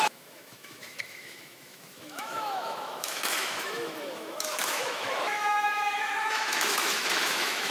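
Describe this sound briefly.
Badminton rackets striking a shuttlecock in quick, sharp cracks during a fast doubles rally. Between the shots the crowd shouts and cheers in waves.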